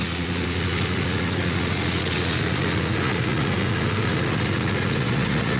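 Dodge Dakota pickup's engine running steadily at low revs as the truck crawls over rocks, getting a little louder toward the end.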